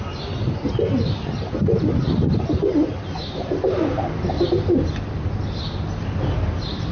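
White pigeons cooing, a run of low coos from about half a second in to about five seconds in, then quieter.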